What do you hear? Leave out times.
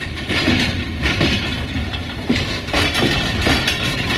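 A rake of loaded covered hopper wagons rolling slowly during shunting, growing steadily louder as it approaches. Wheels click over rail joints, first singly.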